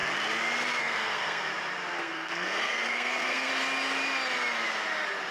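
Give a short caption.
Electric air blower blowing dust out of a car stereo's CD mechanism, its motor whining up in pitch and winding down again several times as it is switched on and off in short bursts.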